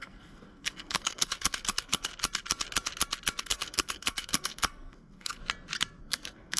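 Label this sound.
metal clicks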